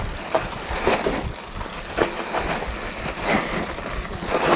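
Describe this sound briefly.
Mountain bike rolling downhill over loose gravel and rocks: tyres crunching on stones and the bike rattling over bumps.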